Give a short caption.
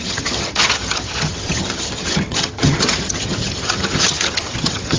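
Antique gel being worked into tooled leather by gloved hands: soft, irregular rubbing and dabbing with scattered small clicks and rustles from the applicator, the nitrile gloves and the kraft paper underneath.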